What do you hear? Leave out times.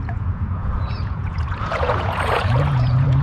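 River water sloshing and splashing in irregular bursts close by, as around a wading angler's legs, over a steady low rumble.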